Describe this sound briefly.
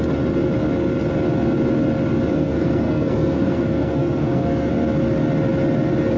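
Boeing 737-800's CFM56-7B turbofan engines in flight, heard from inside the cabin by the wing: a steady, dense rumble with a few steady whining tones on top.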